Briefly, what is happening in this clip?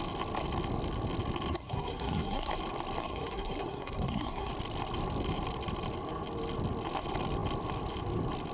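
Mountain bike rolling along a paved trail: a steady, uneven rumble of wind buffeting a handlebar-mounted microphone mixed with tyre and road noise.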